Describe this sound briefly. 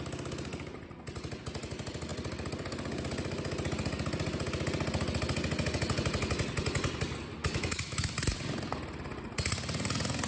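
Small air-cooled engine running on a test stand, a fast steady firing that grows louder and eases off several times as its speed is changed.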